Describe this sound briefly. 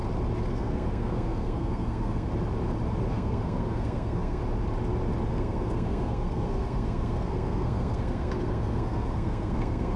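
Semi truck driving at highway speed, heard from inside the cab: a steady, loud low drone of engine and tyres on the road.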